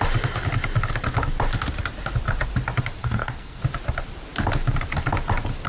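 Computer keyboard being typed on: a quick, irregular run of key clicks, with a short pause about two-thirds of the way through before the typing resumes.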